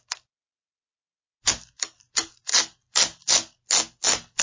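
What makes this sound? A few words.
velcro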